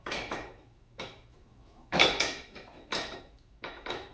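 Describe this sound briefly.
Metal parts and a wrench clinking and knocking against the cast-iron carriage of a 1950 LeBlond Regal lathe as it is taken apart by hand, the lathe itself not running. The clanks are irregular, some with a short ring.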